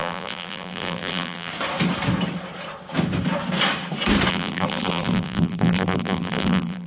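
Sheet-metal siding panel being slid up and pushed into place on the wall: irregular knocks, scrapes and rattles of the thin metal, with the sharpest knock about five seconds in.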